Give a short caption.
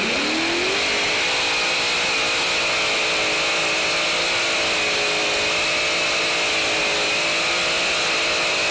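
Multiple supercharged Hemi V8 engines of a four-engine tractor-pulling machine, heard onboard.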